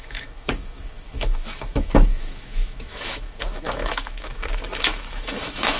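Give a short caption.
Knocks and taps of a cardboard trading-card box being set down and handled on a table.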